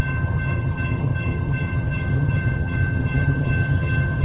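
Railroad grade-crossing warning bell ringing in quick, even strokes over a steady low rumble of an approaching freight train.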